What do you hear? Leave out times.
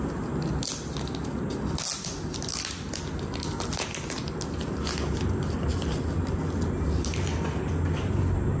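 Packaging wrap crinkling and crackling as it is peeled off a small camera accessory.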